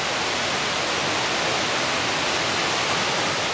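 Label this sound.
waterfall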